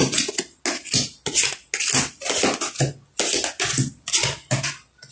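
Tarot cards being drawn from the deck and laid out by hand: a quick, irregular run of short papery snaps and slides, several a second.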